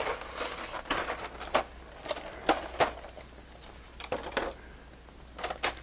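Clear plastic blister tray being handled and popped apart: crinkling plastic with a series of separate sharp clicks and snaps.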